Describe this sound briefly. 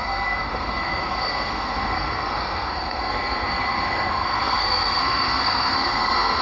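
Boeing 757 freighter's two jet engines running as it taxis and lines up on the runway, with a steady high whine over the jet noise.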